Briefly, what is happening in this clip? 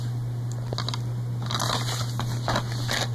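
Plastic DVD case being handled and opened.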